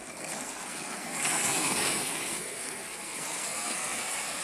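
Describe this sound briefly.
Small sea waves washing in over a rocky shore, rising and falling in loudness.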